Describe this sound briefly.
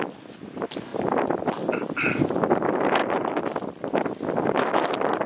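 Wind buffeting the camera microphone in uneven gusts.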